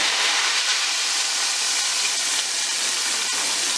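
Hot tempering oil with dried red chilies, mustard seeds, cumin and curry leaves poured into a pot of yogurt-and-gram-flour karhi, sizzling with a loud, steady hiss.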